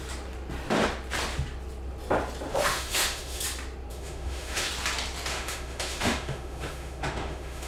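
Things being moved around on a tabletop by hand: a series of short knocks, bumps and rustles, the loudest a sharp knock about a second in.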